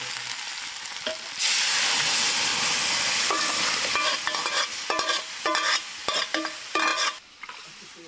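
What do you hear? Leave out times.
Eggs frying in hot oil in a pan.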